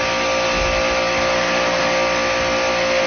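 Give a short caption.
Portable electric pressure washer running during an aircon cleaning: a steady motor whine with one strong tone.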